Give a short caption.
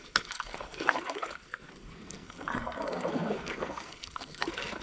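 Kayak paddle strokes in river water.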